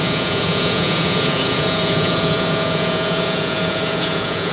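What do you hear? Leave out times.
Crankshaft grinding machine's wheel grinding a main bearing journal of an Audi RS4 V6 crankshaft under a stream of coolant: a steady grinding hiss with a constant whine over it. The journal is being ground round to take out its runout.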